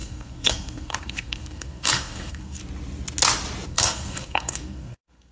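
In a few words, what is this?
slime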